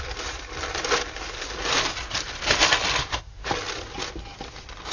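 Packaging crinkling and rustling as it is handled and unwrapped, in irregular crackles that grow sparser about three and a half seconds in.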